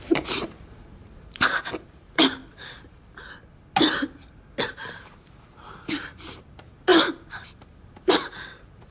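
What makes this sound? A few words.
woman coughing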